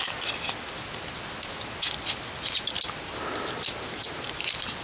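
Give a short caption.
Sharp plastic clicks and snaps with short bouts of scraping as the plastic housing of an HTC Hermes (AT&T 8525) phone is pried and worked apart by hand and with a plastic pry tool.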